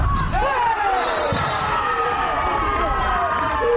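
Players and spectators shouting and cheering at an amateur football match, with one long, slowly falling shout as a goal is celebrated. A sharp thump about a third of a second in.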